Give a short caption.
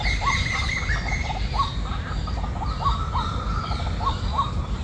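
Birds calling in a mixed chorus of short, repeated chirps.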